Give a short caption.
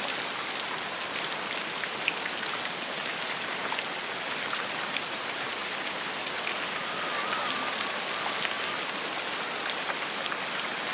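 Steady rain falling on forest leaves, a constant patter with many individual drops ticking through it.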